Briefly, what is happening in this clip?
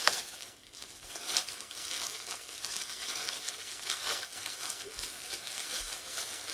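Plastic packaging crinkling and rustling as it is handled and opened.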